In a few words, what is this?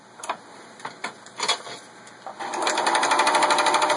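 sewing machine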